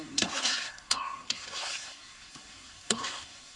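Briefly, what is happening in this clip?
Metal spatula stirring and scraping through tomato-and-onion masala frying in a large steel pot over a wood fire, with sizzling and irregular clinks of the spatula against the pot.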